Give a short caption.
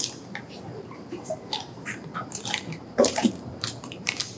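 Plastic bags and paper wrapping crinkling and rustling as they are handled and pulled out of a cardboard box, in irregular crackles with a few louder crunches.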